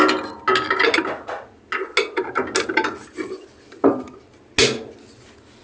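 Metal motor clamps clanking and scraping against the motor and gearcase of a Whirlpool/Kenmore direct-drive washer as they are worked into place: a string of sharp metallic clicks and clanks, the loudest single clank about four and a half seconds in.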